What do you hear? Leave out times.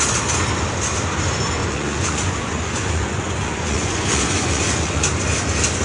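Double-stack intermodal freight train rolling past, its well cars giving a steady rumble with wheels clacking over rail joints.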